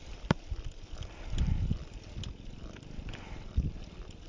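Gravel bike ridden up a steep concrete climb: a low rumble of the ride with scattered sharp clicks and knocks from the bike, and a few low puffs of air against the microphone, about one and a half seconds in and again near four seconds.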